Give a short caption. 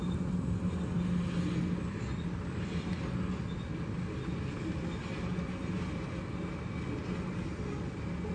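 Freight cars of a passing train rolling by: a steady rumble of wheels on rail.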